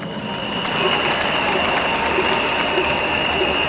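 Crowd applauding: a dense, even clatter of many hands clapping, with a steady high tone held over it.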